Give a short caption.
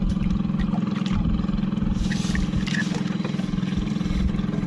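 Steady drone of a boat engine running, with a few sharp knocks of handling against the wooden boat.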